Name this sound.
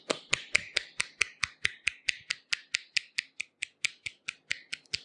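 massage tapping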